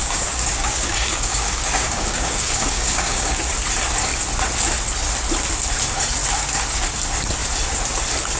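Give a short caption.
Light, tapering rain: scattered drops ticking and pattering irregularly over a faint, steady low rumble.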